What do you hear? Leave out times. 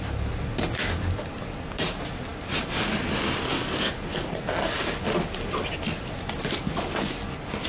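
Cardboard box being unpacked: packing tape torn off.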